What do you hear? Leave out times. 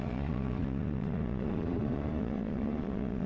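Rollback tow truck's engine and bed hydraulics running with a steady hum that dips and changes as the operator works the bed levers to shake off a van stuck in park.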